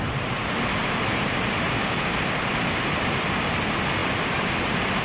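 River rapids rushing over rocks, a steady, even wash of water noise.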